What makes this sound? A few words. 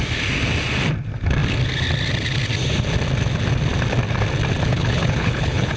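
wind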